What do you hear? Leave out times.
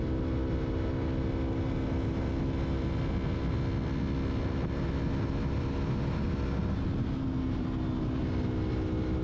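Yamaha R3's parallel-twin engine running under way with a steady engine note.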